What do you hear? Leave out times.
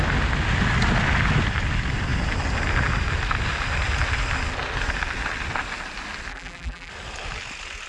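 Wind rushing over the camera microphone, with mountain-bike tyres rolling fast on dirt and gravel. It is loud and steady.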